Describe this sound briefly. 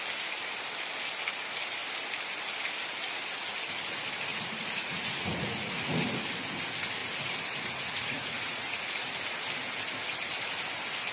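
Steady rain falling on garden foliage and surfaces, an even, unbroken hiss of drops.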